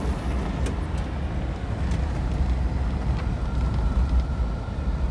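Steady low rumble of a vehicle driving on a dirt road, heard from inside the cab: engine and tyre noise with a few faint ticks. A faint thin steady whine comes in about halfway.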